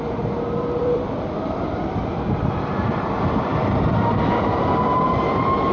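Airbus A330-300 twin-engine airliner's jet engines spooling up on the runway: a whine rising steadily in pitch over a broad rushing jet noise that grows louder about halfway through, as thrust builds for the takeoff roll.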